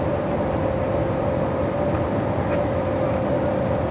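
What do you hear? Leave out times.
Steady cabin noise inside an Airbus A321neo climbing after take-off: engine and airflow rush with a constant hum.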